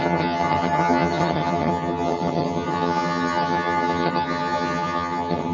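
DEMU train horn sounding two long multi-tone blasts with a short gap between them, heard from aboard the train over the steady rumble of the train running on the rails. The first blast is already sounding and stops about one and a half seconds in; the second stops shortly before the end.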